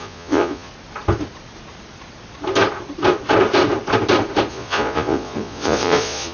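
A laser cutter's long cover panel being set onto the machine's body and pressed into place: a few faint knocks, then a run of sharp clicks and knocks with two scraping swishes near the end.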